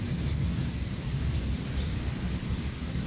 Soundscapes > Nature
STORM-Samsung Galaxy Smartphone, MCU Distant Rainshower, Thunder Rumbles Nicholas Judy TDC
A distant rainshower and loud thunder rumbles.